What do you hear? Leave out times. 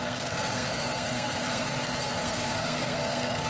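A machine running steadily: a constant whir and hum.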